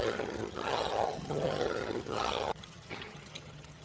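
Dark sugar syrup boiling and bubbling in a wok as it cooks down into caramel colouring. It drops suddenly to a quieter bubbling about two and a half seconds in.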